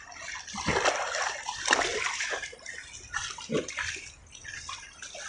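Shallow water running and splashing along a narrow channel freshly dug through sand, in uneven surges.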